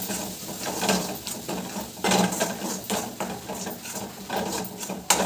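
Metal spatula scraping and stirring thick gongura chutney in a steel kadai, in irregular strokes, as ground green chilli, dried chilli and garlic paste is mixed into the cooked gongura leaves.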